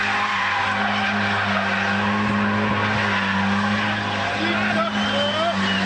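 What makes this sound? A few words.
car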